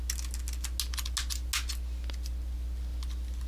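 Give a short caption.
Typing on a computer keyboard.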